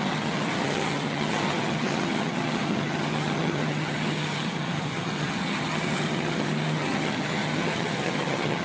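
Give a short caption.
Several demolition derby car engines revving up and down at once, their rising and falling pitches overlapping in a loud, steady din.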